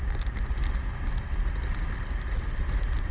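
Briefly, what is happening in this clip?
Loud, steady wind rush buffeting a motorcycle-mounted camera's microphone at road speed, with frequent crackles. Underneath it the BMW K1100LT's inline-four engine runs under steady cruise.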